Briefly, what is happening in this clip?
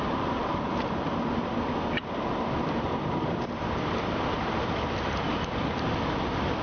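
Steady road and tyre noise inside a moving car driving along at speed.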